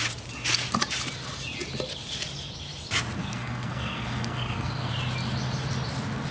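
Short-strand fiberglass filler being mixed on a piece of cardboard: a spreader scraping and tapping irregularly, with one sharp tap about three seconds in. Birds chirp over a steady low hum.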